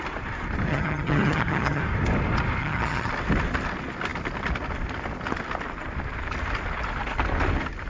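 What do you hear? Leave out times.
Mountain bike riding fast down a dry, rocky dirt trail: tyres rolling over loose stones and gravel, with many knocks and rattles from the bike, and wind rumbling on the camera microphone.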